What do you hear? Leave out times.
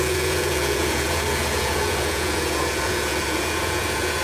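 Belt-driven spindle of a CNC-converted Grizzly G0704 benchtop mill spinning at about 4,500 rpm, its motor driven by a VFD at 90 Hz.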